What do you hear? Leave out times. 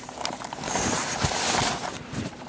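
Handling noise from a handheld camera being moved.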